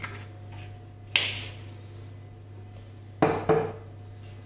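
Kitchen clatter as an oil bottle is set down and a metal baking pan is handled on the table: a small click, a sharp ringing clink about a second in, then two knocks in quick succession about three and a half seconds in.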